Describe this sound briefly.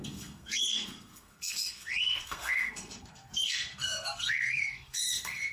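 Parrots calling: a steady run of short squawks and chirps, many of them rising and falling in pitch.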